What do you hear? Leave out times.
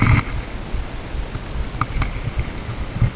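Handling noise from hands holding a freshly landed largemouth bass.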